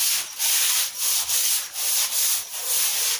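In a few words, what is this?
scrub brush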